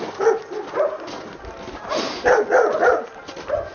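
Dog barking repeatedly, a quick run of barks at the start and another after a short pause around the middle.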